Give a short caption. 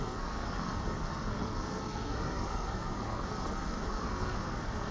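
Water pouring in heavy streams from the concrete tubes of a large sculptural fountain and splashing into its pool: a constant, even rushing.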